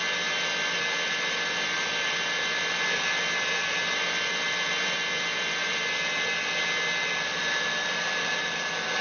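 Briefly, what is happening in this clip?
KitchenAid Heavy Duty stand mixer running at top speed with its wire whisk whipping egg whites: a steady motor whine.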